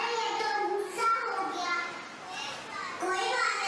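A young child speaking lines in a high voice, easing off briefly about two seconds in, then carrying on.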